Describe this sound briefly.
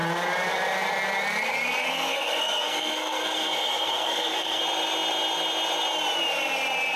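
Electric stand mixer motor running as it beats red velvet brownie batter.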